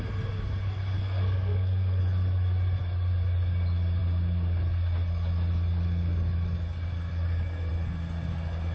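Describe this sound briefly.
Engine of an open fairground tram running steadily as it drives along, heard from aboard as a steady low drone.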